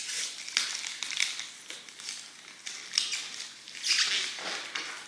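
Brown paper wrapping on a parcel being torn open by hand, in a series of irregular rips and crinkles.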